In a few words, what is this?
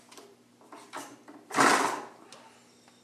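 model engine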